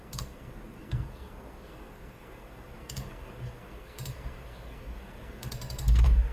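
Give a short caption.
Computer mouse clicks.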